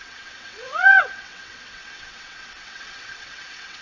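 Steady rush of a waterfall, with one short high call about a second in that rises and then falls in pitch.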